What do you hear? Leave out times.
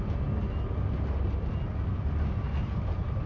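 The 12-ton tracked unmanned RACER Heavy vehicle running, heard from on top of its hull: a steady low rumble of drive and tracks.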